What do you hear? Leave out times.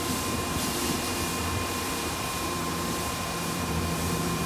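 D&S Quicksilver touchless car wash running in the bay.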